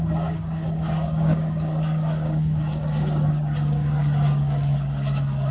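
Supermarine Spitfire's Rolls-Royce Merlin V12 engine droning steadily as the aircraft flies past, its pitch falling slightly during the pass.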